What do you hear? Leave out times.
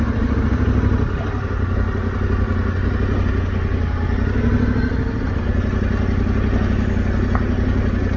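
Yamaha Ténéré 700's parallel-twin engine running steadily.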